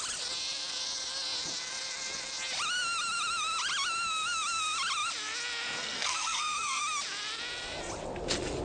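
Husqvarna 345 two-stroke chainsaw running steadily, then revved up about two and a half seconds in, its pitch wavering as the chain bites into wood. It eases off briefly and revs again into a second cut. Near the end the engine tone falls away and brush crackles and rustles underfoot.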